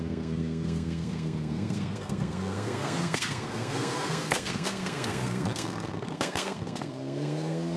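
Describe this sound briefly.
Mitsubishi Lancer Evolution X rally car's turbocharged four-cylinder engine at full throttle.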